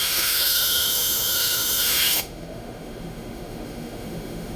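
A knife's steel edge ground against the spinning resin-bonded diamond wheel of a Tradesman Edge Apex wet grinder, a harsh hiss from a light pass to raise the burr at the tip. The grinding stops suddenly about two and a half seconds in, leaving the grinder's DC motor and wheel running with a steady hum.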